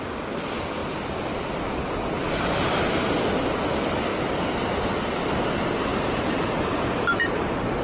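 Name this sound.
surf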